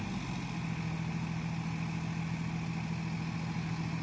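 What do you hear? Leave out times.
Two diesel tractor engines running hard and steady as the tractors pull against each other, chained back to back in a tug-of-war.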